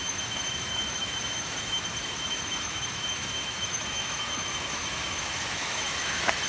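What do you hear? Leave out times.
Steady high-pitched insect drone, one even whine with a fainter note an octave above it, over a constant hiss. A couple of faint clicks from footsteps on loose stones.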